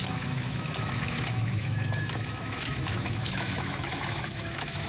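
Water running steadily from a pipe into a basin, with short splashes as clothes are dunked, swished and squeezed by hand in the soapy water.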